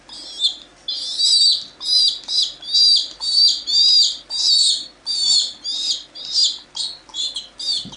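Baby pigeon (squab) peeping in a rapid run of short, high-pitched begging calls, about two a second, while being hand-fed from a syringe.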